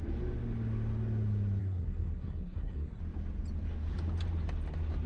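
Nissan Patrol Y60's engine running under load on an off-road trail. Its note rises a little, then eases off about two seconds in. A few sharp knocks and rattles come near the end.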